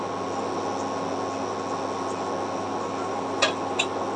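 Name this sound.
hum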